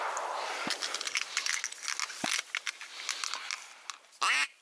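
A shotgun blast echoing away across the marsh, then a scatter of sharp clicks and rattles, and two short duck quacks near the end.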